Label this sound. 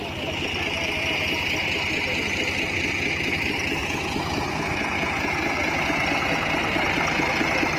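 tractor engine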